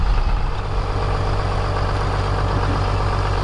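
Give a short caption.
Large vehicle's engine idling, a steady low rumble.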